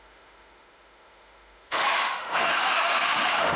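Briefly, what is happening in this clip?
2013 Harley-Davidson Street Glide V-twin with an aftermarket exhaust.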